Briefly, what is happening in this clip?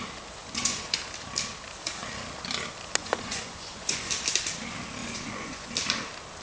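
Fallow deer bucks fighting in the rut: their antlers clatter and knock together in irregular bursts of sharp clicks, with low grunting groans in between.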